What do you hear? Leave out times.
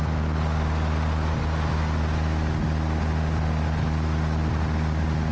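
Single-engine light aircraft in flight: the piston engine and propeller running with a steady, even drone and a constant low hum, mixed with airflow noise.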